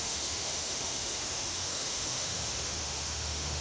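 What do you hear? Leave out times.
Steady, even rush of a shallow river flowing past a stony bank.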